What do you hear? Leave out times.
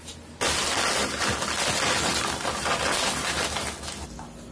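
Rice flour poured from a plastic measuring cup into a stainless steel bowl of flour.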